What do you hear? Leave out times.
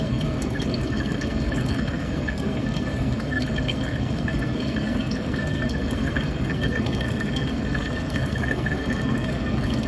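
Brewed coffee dripping from a paper-filter pour-over dripper into a glass server while the coffee bed blooms between pours, over a steady low room hum.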